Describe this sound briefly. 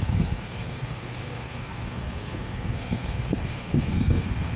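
Night insect chorus: a steady, unbroken high-pitched trill.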